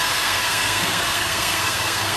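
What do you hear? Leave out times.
Steady blowing hiss of air-moving workshop equipment.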